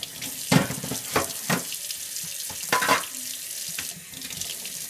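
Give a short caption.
Kitchen tap running steadily into a stainless steel sink during hand dish-washing, with scattered clinks and knocks of dishes and utensils against each other and the sink.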